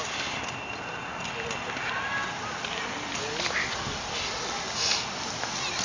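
Outdoor background with faint, scattered distant voices, at a steady low level.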